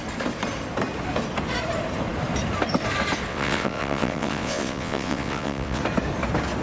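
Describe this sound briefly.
Freight train's gondola cars rolling past on jointed track: steady rumble of steel wheels on rail, with irregular clicking and clattering as the wheels cross rail joints.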